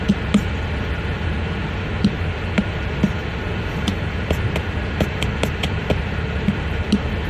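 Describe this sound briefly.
Light, irregular taps of an Apple Pencil tip on an iPad's glass screen, over a steady low room hum.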